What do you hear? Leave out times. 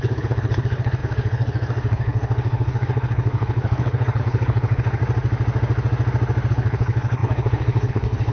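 Yamaha Grizzly 700 ATV's single-cylinder four-stroke engine running steadily as it rides.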